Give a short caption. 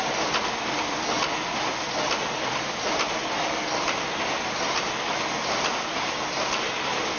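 Mill steam engine running steadily under steam.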